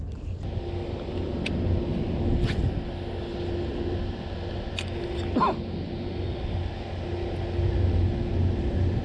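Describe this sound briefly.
A steady low rumble with faint light ticks.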